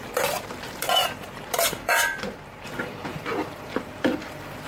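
Metal tongs and a metal bowl clinking against a frying pan as spaghetti is tipped into the sauce: four sharp clinks in about the first two seconds. After that come softer scrapes and squelches as the noodles are stirred through the sauce.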